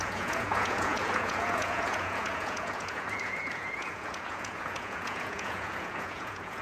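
An audience applauding in a large hall: dense, steady clapping that tapers off near the end. A short high tone rises briefly above the clapping about three seconds in.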